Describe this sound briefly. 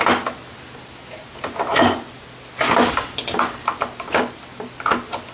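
Small screwdriver tightening down a chrome twist-top bathtub drain stopper: irregular clusters of light metal clicks and scrapes, with quieter stretches between them.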